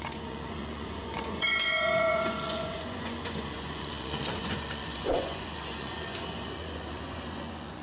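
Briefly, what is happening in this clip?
Hyundai 210 crawler excavator's diesel engine running steadily as it digs, with scattered clanking.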